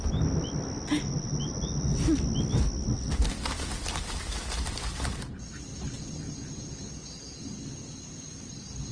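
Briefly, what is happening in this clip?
Night ambience of insects trilling steadily at a high pitch, with scattered short chirps over a low rumble.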